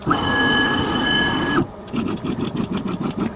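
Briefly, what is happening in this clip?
Makera Carvera Air desktop CNC's stepper-driven axes moving under machine control: a steady high whine.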